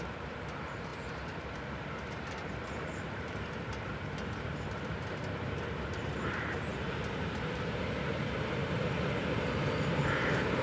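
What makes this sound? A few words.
diesel locomotive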